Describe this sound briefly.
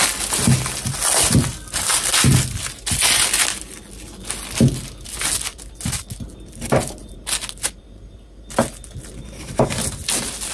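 Food-preparation handling sounds.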